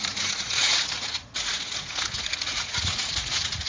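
Crinkling and crumpling of a sheet of wrapping as it is pressed over a dish of grilled meat, with a brief pause about one and a half seconds in.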